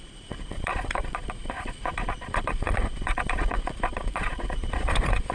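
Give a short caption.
Mountain unicycle rolling over a dirt trail, heard from a camera on the rider.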